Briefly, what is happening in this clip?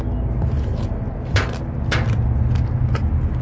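Adult Lycan Shepherd dog chewing a frozen raw fish, with about half a dozen sharp crunches of flesh and bone.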